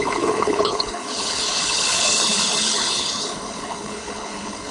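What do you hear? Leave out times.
Scuba diver's open-circuit breathing heard underwater.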